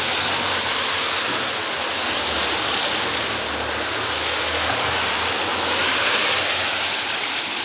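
A steady, even rushing noise, much like wind or surf, holding level and easing slightly near the end.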